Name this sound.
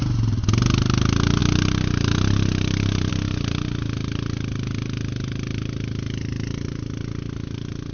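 ATV engine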